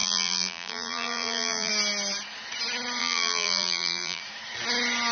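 Wecheer 1/8 hp flexible-shaft rotary carver driving a medium-diameter carbide burr into wood. It makes about four quick cutting passes, each a motor whine under a rasping hiss, and the pitch sags a little as the burr bites.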